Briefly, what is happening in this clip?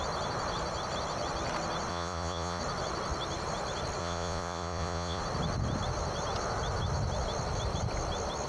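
Open-field ambience at dusk: a steady chorus of insects calling in high, rapidly pulsing trills.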